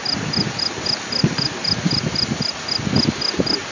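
Insects singing in a continuous chorus: a steady high-pitched trill with a second, lower chirp repeating about four times a second. A single soft knock comes about one and a half seconds in.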